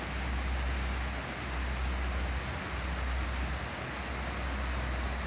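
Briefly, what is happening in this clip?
Wind buffeting the microphone in uneven gusts, over a steady rushing hiss.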